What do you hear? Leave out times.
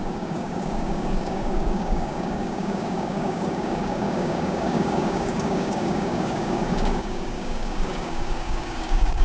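Steady rushing noise of wet, windy weather.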